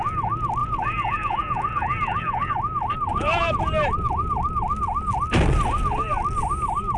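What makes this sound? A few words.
siren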